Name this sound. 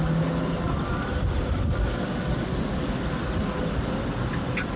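insects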